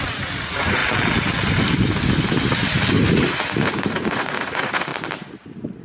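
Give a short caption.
Xplode Crackling Bird firework (a winged fire-bird) burning: a loud rushing hiss with a wavering pitch.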